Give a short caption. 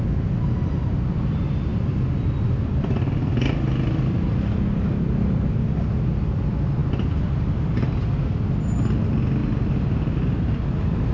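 Steady low rumble of slow city traffic heard from a scooter: small motorcycle engines running at low speed, the scooter's own and those of motorcycle tricycles alongside, with a few faint clicks and short high tones.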